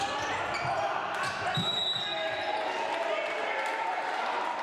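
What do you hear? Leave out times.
Handball bouncing and smacking on the wooden court of an echoing sports hall, with voices talking and calling throughout.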